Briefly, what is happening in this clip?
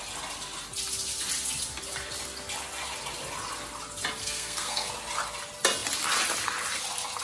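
Shell-on crab pieces and prawns being stirred by hand in a sizzling metal wok, the shells clattering and scraping against the pan.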